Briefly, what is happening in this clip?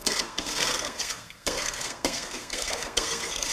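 A spoon stirring and scraping through a runny dough mixture in a stainless steel mixing bowl, with small metallic clinks and scrapes as cream is spooned in.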